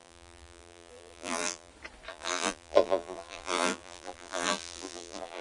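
Mouth noises of a person tasting a mouthful of still cider: about five short wet sucking and swishing sounds, roughly one a second, with small lip and tongue clicks between them.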